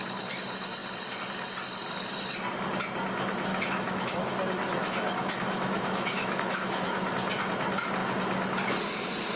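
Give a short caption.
A metal pan spinning on a lathe while a hand-held cutting tool is pressed against it, a continuous scraping and shaving of metal as curls of swarf come off. The tone and level shift abruptly several times.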